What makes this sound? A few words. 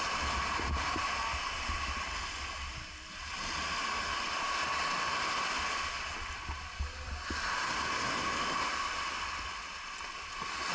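wind and surf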